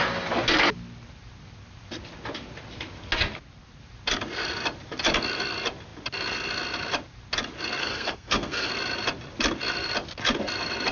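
Old wall telephone ringing in a run of short, uneven bursts, seven or so, each under a second long.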